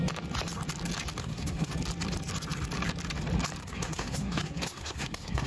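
Dense, continuous scratching and crackling of two stag beetles' clawed legs gripping and scraping on bark as they grapple and shove each other, with a steady low hum underneath.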